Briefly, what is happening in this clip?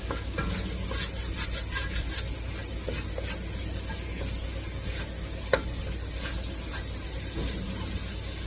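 Wooden spoon stirring diced carrots and vegetables coated in flour in an enamelled cast-iron pot, with a soft steady sizzle as the flour cooks out its raw taste. A few light taps of the spoon against the pot.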